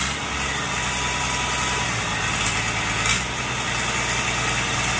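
Allis-Chalmers tractor engine idling steadily just after starting; the owner suspects it has poor compression.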